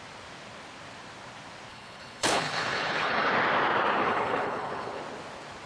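A single shot from a break-action smokeless-powder muzzleloading rifle, set off by a large rifle magnum primer in a direct-ignition breech plug, about two and a half seconds in; the charge ignites cleanly. A long echo follows, building and then fading over about three seconds.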